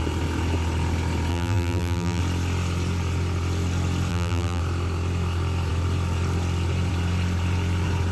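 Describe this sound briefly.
Engine of an open-sided passenger vehicle running at a steady pace, heard from inside the cab as an even, unbroken hum.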